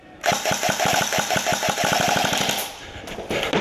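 Airsoft gun firing a long full-auto burst of rapid, evenly spaced shots, starting just under half a second in and lasting about two seconds, followed by a few scattered single knocks.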